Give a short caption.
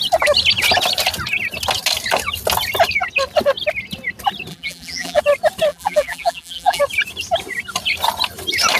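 Young francolins clucking and peeping in short, repeated calls while pecking and scratching in loose soil, with clicks and bursts of scratchy rustling.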